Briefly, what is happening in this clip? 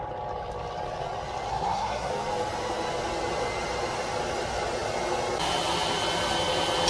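Electric blower running steadily, forcing air into a coal forge fire that is heating a 5160 leaf-spring blade.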